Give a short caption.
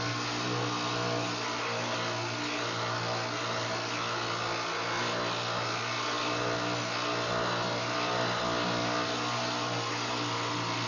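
Air-powered needle scaler running continuously with a steady, loud rapid hammering buzz as its needles chip thick rubbery undercoating off the steel underbody down to bare metal.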